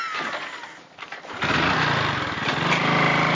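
Motorcycle engine running steadily, setting in about one and a half seconds in, after a falling whistle-like tone fades away.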